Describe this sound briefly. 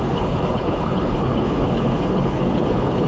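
Car cabin noise heard through a dash camera's microphone.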